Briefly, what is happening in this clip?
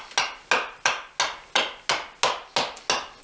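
Hultafors axe chopping into a raw birch block on a wooden chopping stump.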